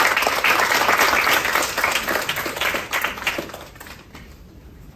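Audience applauding, dense clapping that dies away about four seconds in.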